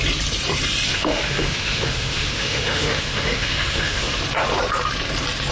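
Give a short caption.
Chopped green beans, potato and carrot sizzling in hot oil in a stainless steel pot as they are swept in from a wooden cutting board. A steady frying hiss runs throughout.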